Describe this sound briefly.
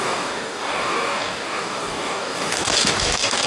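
Stream water running.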